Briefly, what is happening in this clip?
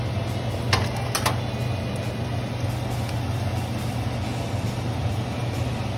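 Dried red chilies frying in hot oil in a nonstick wok, under a steady low mechanical hum.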